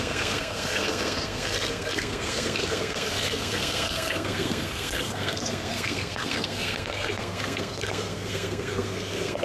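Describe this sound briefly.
Buffalo being hand-milked: milk squirting into a steel pail, with many small irregular clicks over a steady low hum.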